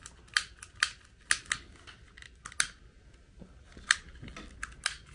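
Long-reach butane lighter's trigger igniter clicking over and over without catching: about a dozen sharp clicks at uneven intervals, roughly two a second.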